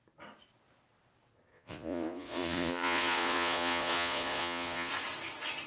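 A public-restroom toilet flushing: a sudden rush of water about two seconds in that holds steady for a few seconds and then tails off.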